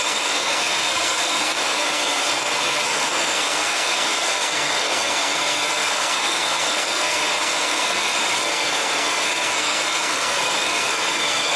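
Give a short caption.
Electric diamond core drill on a rig stand, its motor running steadily with a high whine that wavers slightly in pitch as the water-fed core bit cuts into a tiled floor.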